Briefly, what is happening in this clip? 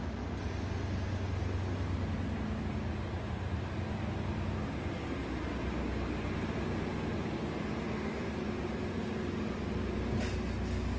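Cabin noise inside an Iveco Urbanway 18 articulated natural-gas bus: a steady hum and rumble of its engine and running gear.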